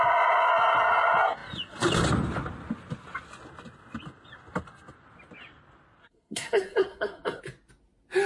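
A rooster holds one very long crow that cuts off about one and a half seconds in. A brief thump and flapping follow as the bird collapses, fainting from crowing too long.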